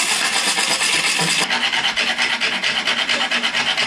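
Thread file rasping back and forth over the damaged end of a U-bolt's thread in fast, even strokes, about ten a second. The file is cleaning up the burred thread so the nut can be run off.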